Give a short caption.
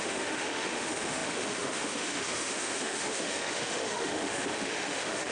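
Freight train's tank cars and covered hoppers rolling past at close range: a steady rumble and rattle of steel wheels on the rails.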